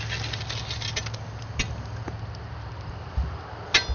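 A shovel working hot coals out of a campfire: a few scattered clinks and knocks, with a sharp clack near the end, over a steady low hum.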